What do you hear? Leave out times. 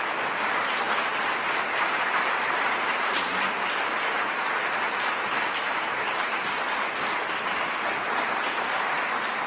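A large audience applauding steadily.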